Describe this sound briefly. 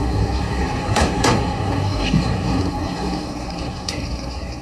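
Metal fork and skewers clinking against a china plate as grilled beef liver and cherry tomatoes are pushed off the skewers onto it. There are a few scattered clinks.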